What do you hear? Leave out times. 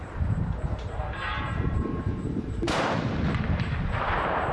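Modern inline muzzleloader rifle shots.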